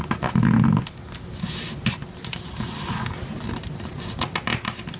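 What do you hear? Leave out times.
Sheet of paper being folded and creased by hand on a tabletop: soft rustling and sliding of fingers over paper with small scattered clicks.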